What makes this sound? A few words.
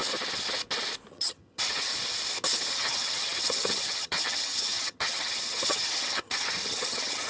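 airbrush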